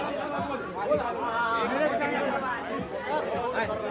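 Crowd chatter: many voices of a tightly packed group talking over one another at once, with no words standing out.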